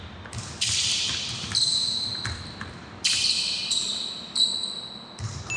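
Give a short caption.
Basketball bouncing on a hardwood gym floor, dribbled in a run of thumps, with short high-pitched sneaker squeaks from players cutting on the court. The sounds echo around a large hall.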